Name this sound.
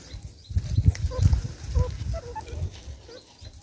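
mongoose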